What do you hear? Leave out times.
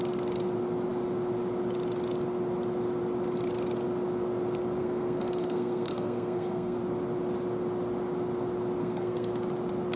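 Long torque wrench ratcheting in short strokes now and then while an injector hold-down screw is pulled down to torque.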